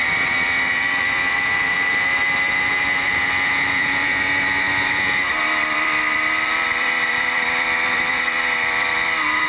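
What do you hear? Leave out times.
Triumph Daytona 675's three-cylinder engine running hard on track, heard from an onboard camera with wind noise on the microphone.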